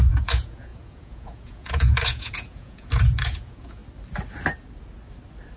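Four short clusters of clicks and knocks, about a second apart, from a hand working the switch on a small ceiling fan's motor housing.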